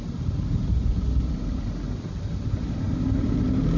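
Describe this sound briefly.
Low, steady rumble of a car's engine and cabin heard from inside the car while it waits in traffic.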